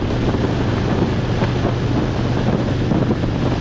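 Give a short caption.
Harley-Davidson Road Glide's V-twin engine running steadily at cruising speed.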